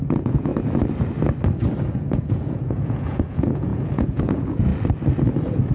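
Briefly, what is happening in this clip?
Aerial firework shells bursting in quick succession.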